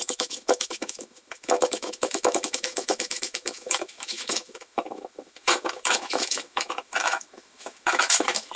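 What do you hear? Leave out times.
Knife chopping cucumber and carrot on a plastic cutting board.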